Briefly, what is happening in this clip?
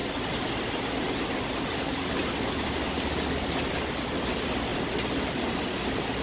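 Steady mechanical drone of an idling engine, with a few faint clicks.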